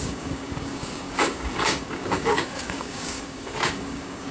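A few faint, scattered clicks and light knocks over a low steady hum.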